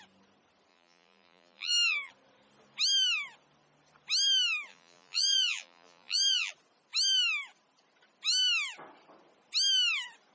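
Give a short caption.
Domestic cat meowing over and over.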